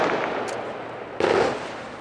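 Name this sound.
fireworks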